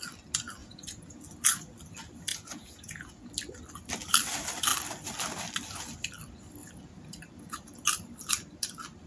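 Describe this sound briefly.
Popcorn being chewed close to the microphone, with runs of crisp crunches and short pauses between mouthfuls. A plastic bag crinkles now and then as a hand reaches in for more.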